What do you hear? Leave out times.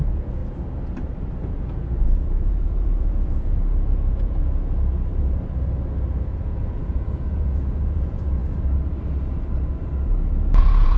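Scania R410 truck's 13-litre six-cylinder diesel engine running steadily, heard from inside the cab.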